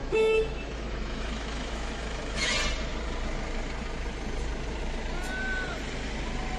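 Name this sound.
car horn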